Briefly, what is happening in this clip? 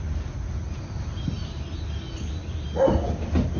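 A dog barking.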